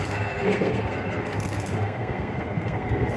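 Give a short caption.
Metal lathe running, its four-jaw chuck spinning a threaded steel stud, with a steady mechanical rumble and whine.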